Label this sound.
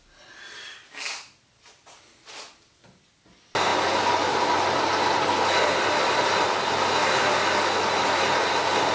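milling machine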